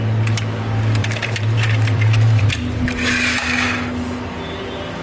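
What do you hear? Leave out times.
Small plastic toy truck clicking and rattling as it is handled and turned over in the hands.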